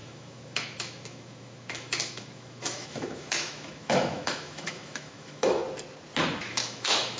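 Hands clapping and slapping in a two-person hand-clapping game: a string of sharp smacks, irregularly spaced at first and coming faster toward the end.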